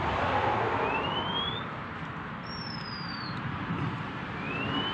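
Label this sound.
bird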